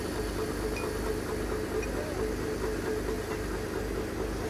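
An engine running steadily at an even pitch, with a low throb.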